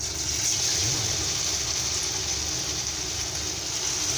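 Parippu vada (lentil fritters) frying in hot oil in a steel kadai. The oil starts to sizzle suddenly as the first fritter goes in, then carries on as a steady hiss.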